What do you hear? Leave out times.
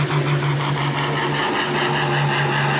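International Harvester pro farm pulling tractor's turbocharged diesel running flat out under full load as it drags the weight-transfer sled.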